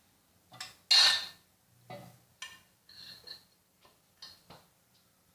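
Ceramic plates being handled and set down on a counter: a run of clinks and knocks, the loudest about half a second in, with a short ringing chink about two and a half seconds in.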